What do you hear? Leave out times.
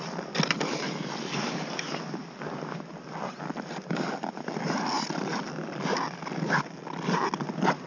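Crunching and scraping in packed snow as skiers move along the track, with jacket and gear rustling and wind buffeting the camera microphone.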